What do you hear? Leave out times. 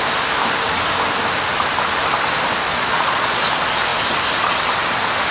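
Steady rain falling, an even hiss throughout.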